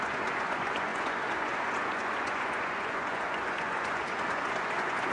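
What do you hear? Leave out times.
Audience applauding.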